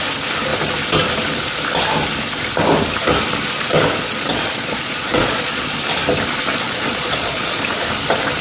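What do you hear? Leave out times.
Hot oil sizzling around a whole salted tilapia frying in a pan.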